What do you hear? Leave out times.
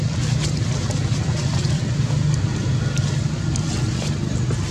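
Steady low rumble with a few faint clicks.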